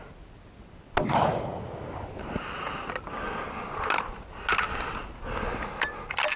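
A single hunting rifle shot about half a second in, loud and echoing off briefly, followed by clothing rustle and several sharp clicks and knocks as the rifle is handled and moved.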